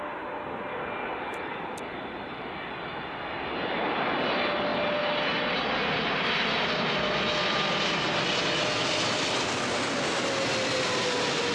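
Jet airliner's engines, loud and close, growing louder about three and a half seconds in, with whining tones that slide slowly down in pitch as the aircraft passes.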